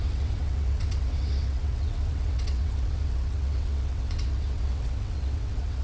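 Computer mouse buttons clicking three times, about a second and a half apart, each click a quick press-and-release pair, over a steady low hum.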